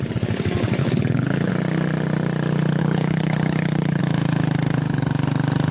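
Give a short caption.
Small motorcycle engine running at riding speed, its pitch drifting up and down a little as the throttle changes.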